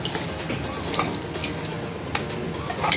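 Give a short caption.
Rolling out luchi dough with a wooden rolling pin on a wooden board: scattered light clicks and taps over a steady hiss.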